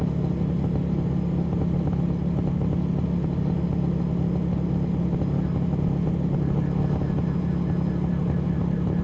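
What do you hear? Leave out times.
Cummins ISL9 diesel engine of a NABI 40-SFW transit bus running at a steady speed, heard from the rear of the cabin.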